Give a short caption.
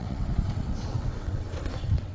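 Steady low rumble of engine traffic.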